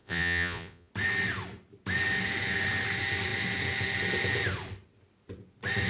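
Electric hand mixer with twin wire beaters whisking eggs and sugar in a glass bowl, switched on and off: two short runs, then a steady run of about three seconds, then another start near the end. Each time it is switched off, the whine falls in pitch as the motor winds down.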